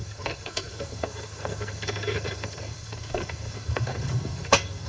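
Handling noise as a lightning arrester is fitted into the knockout hole of a metal electrical pull box: light scattered clicks and rustles, then a few sharp, louder clicks near the end. A low, steady hum runs underneath.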